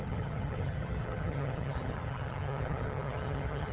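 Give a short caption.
Burlington Northern diesel-electric locomotives passing with a freight train: a steady engine drone with a faint high whine over it, growing a little louder as they go by.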